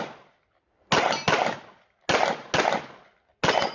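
A pistol fired six times in quick succession. One shot, then two pairs each about half a second apart, then a last shot near the end, every report trailing off in a short echo.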